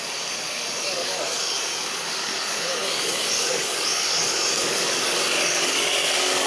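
Outdoor background with short high chirping calls repeating about once a second, and a motor vehicle growing louder over the last couple of seconds.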